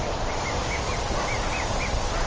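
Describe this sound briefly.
Distant flock of waterfowl calling.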